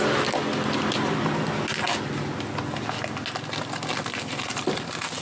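Clear plastic shrink-wrap on a smartphone box crinkling and crackling as it is slit with a blade and peeled off, in a run of sharp, irregular crackles.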